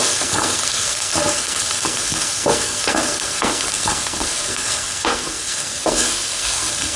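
Chopped okra sizzling as it is sautéed in a pan, with a spatula stirring it and knocking and scraping against the pan at irregular intervals.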